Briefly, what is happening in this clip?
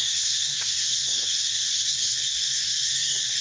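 Steady, high-pitched insect chorus that keeps up without a break.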